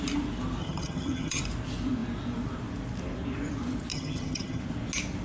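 Metal chopsticks clicking against a ceramic plate while picking up pieces of rolled omelette: a few light taps, the two sharpest about a second in and about four and a half seconds in, over a low steady room hum.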